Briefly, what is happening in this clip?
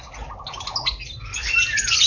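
A flock of small caged parrots chattering and chirping continuously.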